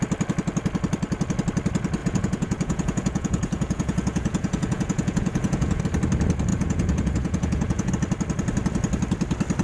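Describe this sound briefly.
Small boat engine running steadily as a narrow wooden banca cruises across open water.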